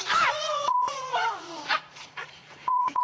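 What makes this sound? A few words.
censor bleep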